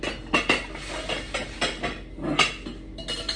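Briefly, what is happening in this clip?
Dishes clinking and knocking together as a bowl is fetched from the crockery: a string of light, sharp knocks, some with a short ring.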